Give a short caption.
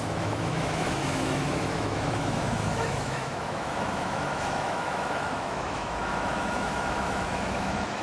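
Busy city street traffic: engines of passing cars and a heavy vehicle running.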